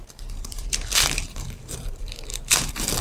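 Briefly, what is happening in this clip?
Dry, brittle soap cubes and strips crushed and crumbled between the fingers: irregular crunching and crackling, broken by sharp snaps.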